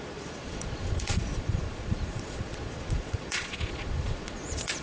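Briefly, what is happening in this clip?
Dry dead branches snapping as they are broken by hand into firewood lengths.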